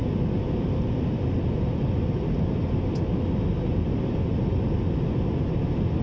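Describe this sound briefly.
Steady low roar of a jet airliner's engines and rushing air, heard from inside the passenger cabin as the plane descends to land.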